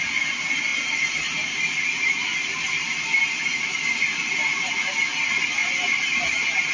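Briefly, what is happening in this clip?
Vertical bandsaw mill running with a steady high whine and hiss as a wooden slab is fed through the blade.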